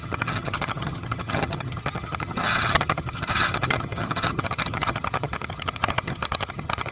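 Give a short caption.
Motorboat engine running at speed, a steady low drone under loud rushing wind and water spray.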